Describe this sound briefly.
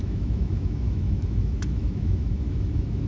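Steady low rumble of a jet airliner's engines and rushing air, heard from inside the passenger cabin during the descent to land.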